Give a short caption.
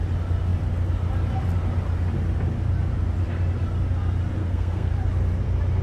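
A steady low mechanical hum, even in level, with faint background noise over it.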